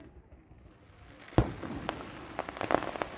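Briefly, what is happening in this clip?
Fireworks shells bursting.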